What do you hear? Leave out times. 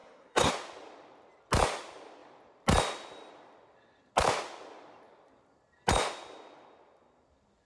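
Walther PPQ 9mm pistol fired through a T&J Tactical 9mm suppressor.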